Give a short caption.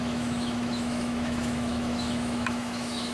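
A steady low hum.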